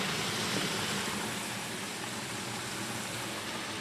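Battered walleye pieces deep-frying in a basket in an electric deep fryer: the hot oil sizzles and bubbles in a steady hiss that eases off slightly over the few seconds.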